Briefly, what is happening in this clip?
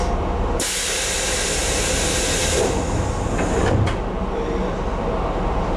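Tobu 8000 series electric train standing at a platform.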